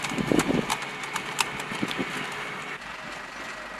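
Hurried footsteps of several people on gravelly dirt, irregular crunching steps that are busiest in the first second.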